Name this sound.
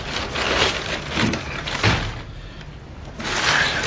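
plastic bag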